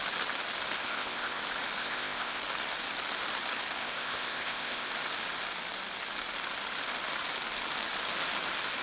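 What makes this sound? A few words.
rain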